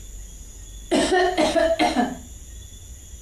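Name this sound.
cough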